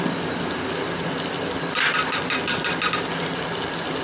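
Beef masala frying in a kadai with a steady sizzle. About halfway through comes a quick run of about eight light clacks as a cooking utensil knocks against the pan during stirring.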